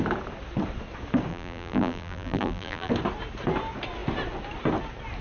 short soundwalk over marina berth
the city, the country & me: august 4, 2012